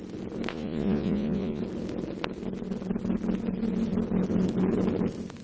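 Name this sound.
aircraft engine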